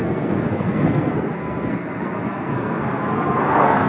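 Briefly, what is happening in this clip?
Suzuki Burgman 650 maxi-scooter under way: a steady rush of wind and road noise mixed with the running engine.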